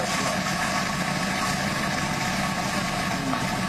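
Steady low mechanical hum with a hiss over it, even in level throughout.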